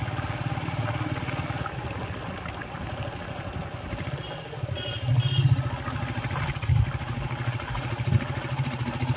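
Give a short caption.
Steady engine and road noise of a moving vehicle heard from on board, a low hum that holds throughout.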